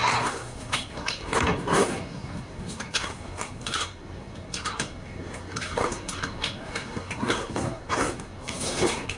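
Close-up eating sounds: noodles slurped from a bowl and food being chewed, with irregular light clinks of a spoon and chopsticks against glass bowls.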